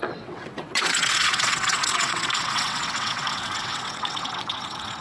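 A piece of ice thrown out onto a frozen canal, skittering and sliding across the ice sheet. It makes a rapid rattle of many small clicks that starts about a second in and slowly fades.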